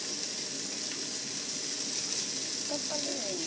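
Whole capelin frying in hot oil in a pan: a steady sizzle, with a voice briefly heard near the end.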